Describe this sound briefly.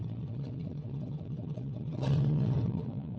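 Chevrolet 350 small-block V8 exhaust through glasspack mufflers welded straight to the header collectors, idling with a steady rumble.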